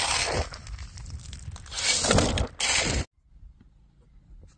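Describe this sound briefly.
Shovelfuls of crushed stone poured into a wheelbarrow: about four loud, rattling crunches of gravel.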